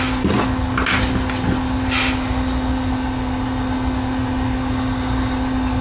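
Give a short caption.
A steady low electrical hum at one constant pitch.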